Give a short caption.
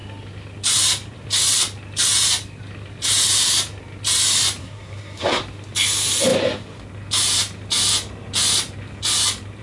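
Aerosol spray paint can fired in about seventeen short bursts of hiss in quick succession, coating the plane parts.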